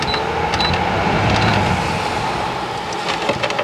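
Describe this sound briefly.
Small electric fan running with a steady hum over an even rushing noise, with a few light clicks.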